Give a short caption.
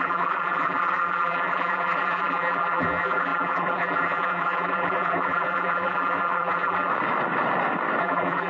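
Steady running noise of a vehicle driving along a dirt track: engine, tyre and wind noise that holds even throughout.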